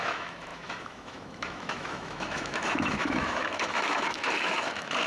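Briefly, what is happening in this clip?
Children's bicycle with training wheels rolling on asphalt.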